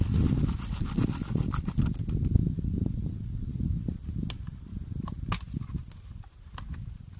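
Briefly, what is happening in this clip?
A plastic food packet being handled and opened, crinkling and tearing.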